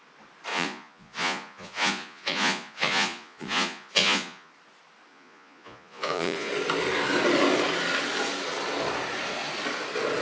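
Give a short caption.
3-inch putty knife scraping joint compound along a freshly embedded drywall corner bead. It opens with a scrape.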